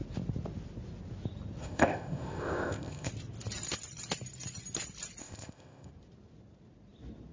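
Crackling, rustling and sharp clicks of dry palm fibres and fronds as a cat pushes its head and paws into the dry base of a palm. The crackling is thickest from about three seconds in and stops abruptly before six seconds, with a single sharp click about two seconds in.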